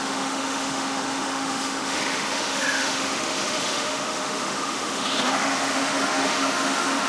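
Csepel YBM 90 N horizontal machining centre running: a steady mechanical hum with a low steady tone, which grows louder about five seconds in.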